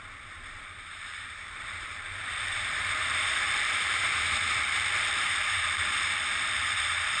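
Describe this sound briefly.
Snowboard sliding over wind-crusted snow: a scraping hiss that grows louder as speed builds.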